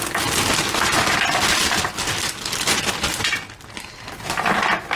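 Plastic bag of frozen seasoned potato wedges crinkling as the wedges are shaken out and clatter onto a metal baking tray, a dense run of rustles and small knocks that eases off briefly about four seconds in.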